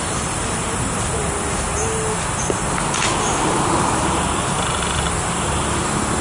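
Forest ambience: a steady high insect drone, with two sharp clicks, like a twig snapping underfoot, about two and a half seconds in.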